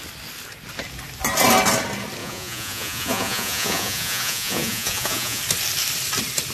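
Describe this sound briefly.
Pieces of young jackfruit and potato sizzling in hot oil in an iron wok.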